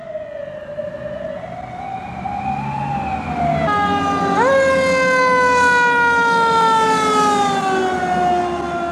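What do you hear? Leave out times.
Fire truck sirens in several passes.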